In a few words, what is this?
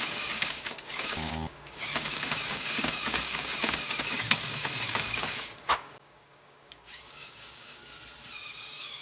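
toy motor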